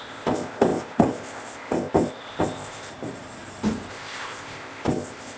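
A pen writing words by hand on a board: a quick run of short, faint scratching strokes and light taps, one for each pen stroke.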